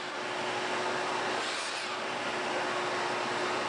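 Steady low background hiss with a faint constant hum, like a fan or small motor running. No saw cut is heard.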